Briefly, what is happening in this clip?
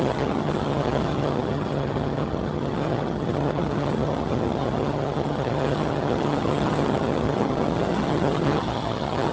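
Wind rush and road noise from a vehicle moving at highway speed, growing steadily louder as it speeds up.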